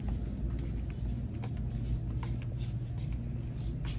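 Steady low hum of a store's background noise, with scattered faint clicks and taps.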